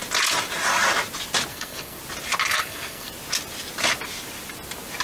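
Plastic sausage packaging being cut open with a knife and handled: about seven faint, brief rustles and scrapes, spaced irregularly.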